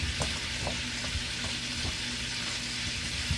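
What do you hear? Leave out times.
Margarine sizzling steadily in a frying pan on the stove, with a few light clicks and knocks from hands mixing seasoned chicken pieces in a metal bowl.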